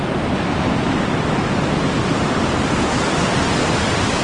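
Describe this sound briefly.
Fast whitewater stream rushing in steady, loud rapids.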